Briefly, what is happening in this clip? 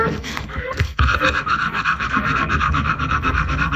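English springer spaniel panting fast and hard while whelping, mouth open.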